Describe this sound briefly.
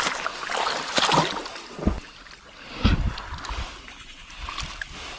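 Water sloshing and splashing in uneven surges.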